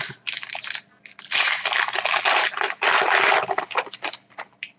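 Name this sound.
foil wrapper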